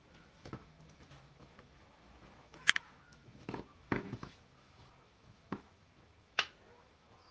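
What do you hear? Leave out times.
Handling noise: a string of sharp, irregularly spaced clicks and knocks as an LED bulb and its test wiring are handled.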